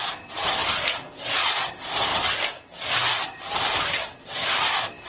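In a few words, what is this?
crosscut saw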